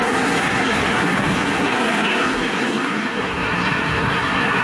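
VL80-series electric locomotive running past on the rails: a steady rumble with a steady hum over it. A little past halfway the hum stops and the sound shifts to another VL80 hauling freight wagons.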